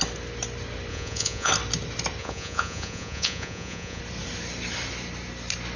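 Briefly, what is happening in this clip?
Hand tools working loose the engine mounting nuts and bolts on a 1961 Norton Manxman 650: irregular metal clicks, clinks and knocks of the tool on the fasteners and of nuts being set down.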